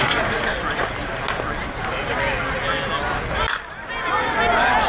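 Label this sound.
softball bat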